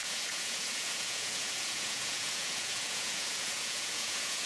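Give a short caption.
Small waterfalls spilling over stone ledges and between rocks into a shallow pool.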